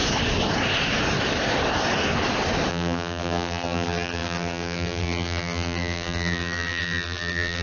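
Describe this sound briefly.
Mitsubishi F-2B fighter's single F110 turbofan running at taxi power.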